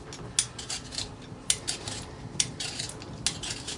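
A raw potato being peeled by hand: repeated short scraping strokes, the loudest about once a second, as the blade takes strips of skin off the potato.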